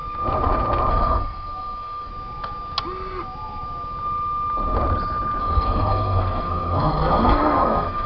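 Electric motor and geartrain of a Traxxas TRX-4 Defender 1/10-scale RC crawler whirring in two bursts as it crawls over rock, the first near the start and a longer one from about five seconds in. The pitch slides up and down near the end, and a steady high whine runs underneath throughout.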